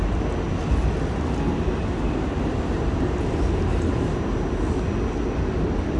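R46 subway car running along the track, heard from inside the car: a steady rumble of wheels on rail with a faint high whine.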